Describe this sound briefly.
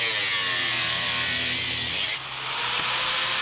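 Corded angle grinder with a metal cutting blade cutting through a van's sheet-metal roof: a continuous loud whine and grinding.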